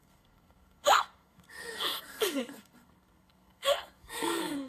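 Women laughing in short, high-pitched bursts, with quick rising squeals about a second in and again near the end.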